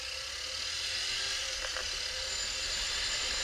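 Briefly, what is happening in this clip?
Motorcycle being ridden, picked up by a camera mounted on the bike.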